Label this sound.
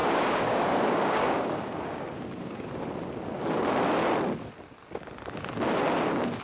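wind noise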